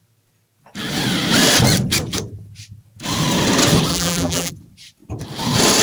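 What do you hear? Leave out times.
Cordless drill with a 3/16-inch bit enlarging pilot holes in a steel car body panel, run in three short bursts that each wind down as the trigger is let go.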